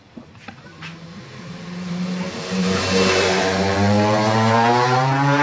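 A motor vehicle engine accelerating, its pitch climbing steadily for about five seconds, loudest in the middle, then cutting off abruptly near the end. A few light clicks come just before it.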